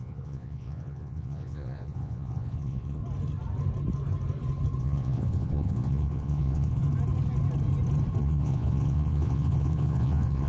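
Sixth-generation Chevrolet Camaro's engine idling with a low, steady rumble that grows louder as the car creeps up toward the starting line.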